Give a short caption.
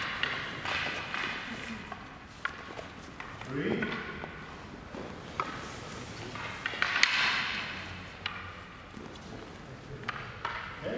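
Wooden bokken practice swords knocking together in a few sharp, separate clacks, over indistinct voices in the hall.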